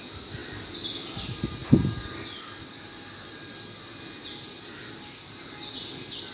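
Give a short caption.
Birds chirping in the background: short, high calls that fall in pitch, in small clusters.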